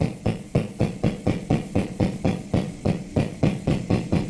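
Hydraulic hand pump being worked to build pressure in a cylinder, clacking in a steady rhythm about four times a second.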